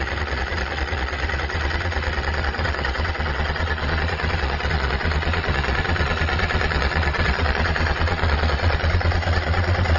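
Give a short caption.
2003 Ducati 999's Testastretta L-twin starting from cold.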